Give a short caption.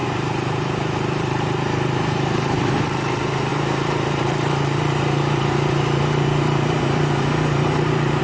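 Steady engine hum and road noise heard from on board a moving vehicle.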